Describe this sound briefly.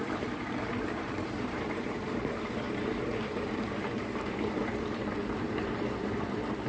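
Water pumped by two aquarium power heads, an Amara SP-1200A and a YP-1200, gushing through hoses into clear plastic gallon jugs: a steady churning and bubbling that grows slowly louder as the jugs fill.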